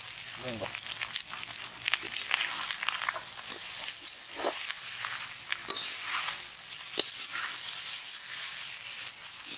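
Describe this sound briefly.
Noodles sizzling in a large black iron wok as they are tossed and stirred with a long steel ladle.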